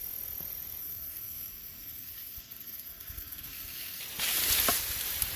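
Outdoor ambience: a steady high-pitched hiss with low rumble beneath. About four and a half seconds in comes a louder rustling noise lasting around half a second.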